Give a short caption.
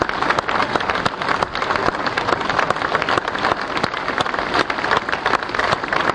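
Audience applauding steadily: many hands clapping at once in a dense, unbroken stream.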